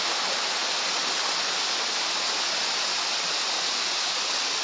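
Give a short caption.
Rushing water of a rocky jungle stream and waterfall, a steady hiss that jumps up or down in level a few times.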